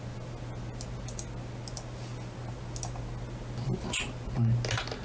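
Computer mouse and keyboard clicks: a few faint clicks, then a run of sharper key and button clicks in the second half, over a low steady hum.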